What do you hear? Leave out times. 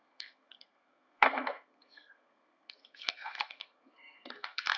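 Crackling and rustling of the clear plastic wrapper on a hockey card repack as it is handled and torn open, with a few sharp crinkles standing out.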